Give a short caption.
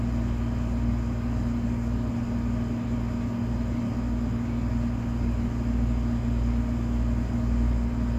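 A steady low mechanical hum with a constant background noise, unchanging throughout and with no distinct sounds standing out.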